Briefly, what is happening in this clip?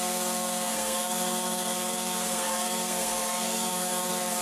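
Echo SRM-2620 string trimmer's two-stroke engine running.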